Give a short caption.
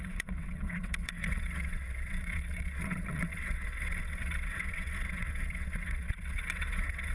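Mountain bike descending rocky singletrack, heard through a bike-mounted action camera: a steady rumble of wind on the microphone and tyres on loose stones.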